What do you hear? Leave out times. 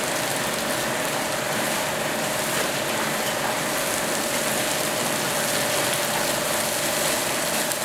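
Stir-fried noodles and bean sprouts sizzling steadily in a frying pan on a gas burner.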